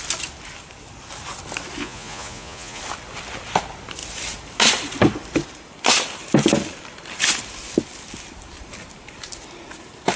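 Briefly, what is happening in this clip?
Dead wood logs and branches knocking and clattering against each other at irregular intervals as they are handled and laid onto a pile.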